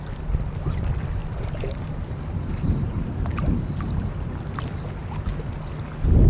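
Wind rumbling on the microphone over open, choppy water, with a few faint ticks. A much louder burst of wind noise starts near the end.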